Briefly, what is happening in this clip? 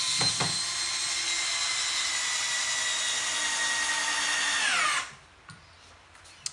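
Cordless drill on slow speed driving a 100 mm screw through 70 by 35 timber.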